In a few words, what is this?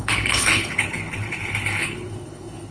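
spoon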